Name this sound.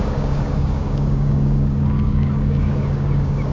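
ocean waves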